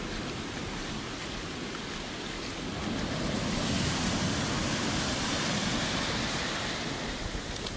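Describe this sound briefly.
Ocean surf washing up the beach, foam rushing over the sand in a steady hiss.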